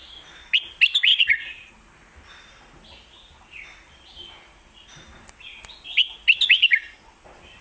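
Red-whiskered bulbul singing: two loud bursts of quick warbled notes, about a second in and again about six seconds in, with softer single calls between them.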